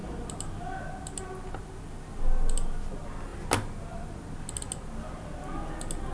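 Computer mouse buttons clicking a number of times, several as quick double or triple clicks, with one sharper click about three and a half seconds in. A dull low thump just under two and a half seconds in is the loudest sound.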